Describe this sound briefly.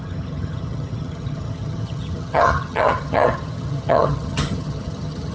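A dog barking, about fifteen short barks coming singly and in quick runs of two to four, over a low steady hum.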